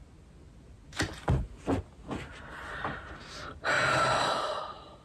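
A woman sighs: a breathy exhale about four seconds in that trails off over about a second. Before it come three short clicks and a fainter breath.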